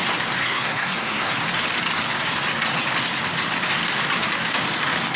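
Tractor-mounted reaper cutting a standing grain crop: the cutter bar and conveyor clatter and the stalks swish through, over the running tractor engine, a loud, steady, dense noise.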